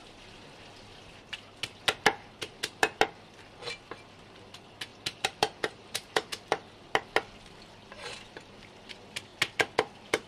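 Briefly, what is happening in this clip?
Cleaver chopping on a thick wooden chopping block, splitting giant river prawns.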